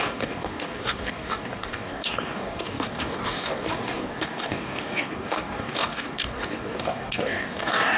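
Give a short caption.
Close-miked chewing and wet mouth sounds of a person eating beef bulgogi hot pot, with many small clicks throughout.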